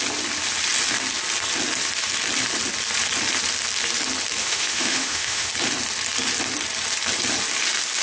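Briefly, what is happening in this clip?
Chopped onion, capsicum and crushed green chilli, ginger and garlic sizzling in hot oil in a steel kadhai, stirred with a wooden spatula that scrapes round the pan in repeated strokes.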